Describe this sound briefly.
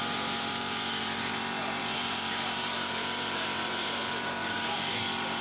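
Steady machine hum and whir: several constant tones over a loud, even hiss, with no change in pitch or level.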